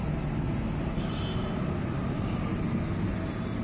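Steady city street traffic noise: an even rumble of vehicles going by.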